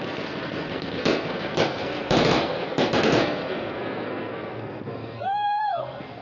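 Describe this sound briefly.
Fireworks going off overhead: a string of sharp bangs over a constant crackle.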